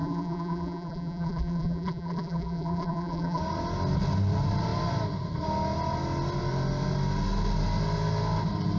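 GT2 race car's engine heard from inside the cockpit, accelerating hard out of a slow corner and rising in pitch through the gears, with a gear change about five seconds in.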